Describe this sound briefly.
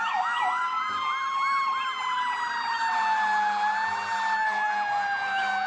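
Fire engine sirens sounding together as the trucks pass.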